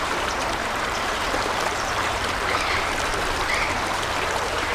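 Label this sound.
birds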